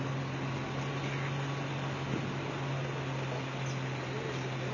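Vehicle engine running steadily with a constant low hum, under road and wind noise, heard from the moving vehicle.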